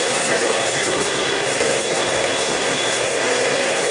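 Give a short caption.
Stick vacuum cleaner running steadily as it is pushed over a tile floor, its motor holding a constant whine.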